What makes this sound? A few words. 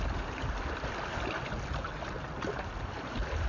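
waves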